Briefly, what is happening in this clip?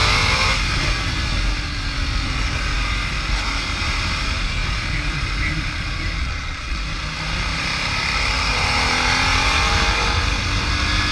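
Ducati Multistrada's V-twin engine pulling hard under acceleration, its pitch rising several times and dropping back between pulls. Heavy wind rumble on the microphone lies underneath throughout.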